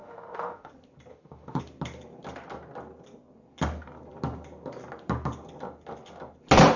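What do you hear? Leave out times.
Foosball table in play: a steady run of knocks and clacks as the ball is struck and passed between the figures and the rods slide and bump against the table, with a few sharper, louder hits.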